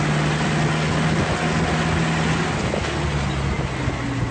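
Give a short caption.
Tractor diesel engine running steadily.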